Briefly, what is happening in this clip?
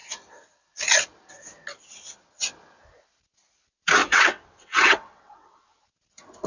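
Steel trowel scraping and pressing mortar into a joint in old brickwork. It comes as a series of short scrapes with quiet gaps between.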